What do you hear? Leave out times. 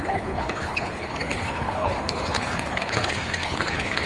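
Badminton rally.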